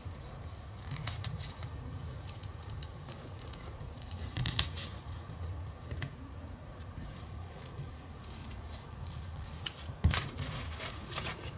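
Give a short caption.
Soft paper rustling and crinkling as a small folded paper leaflet is handled and turned over, with scattered crackles and a few sharper snaps.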